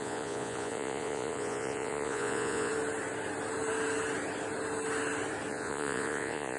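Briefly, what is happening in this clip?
Bissell PowerForce bagged upright vacuum cleaner (model 3522-1) running on a rug, its motor giving a steady whine.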